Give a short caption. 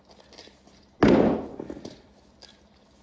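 Heavy steel hand tool striking thick old concrete, breaking it up.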